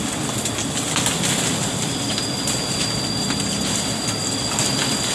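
Forest ambience: a faint steady high-pitched insect drone with a few light clicks and knocks scattered through it.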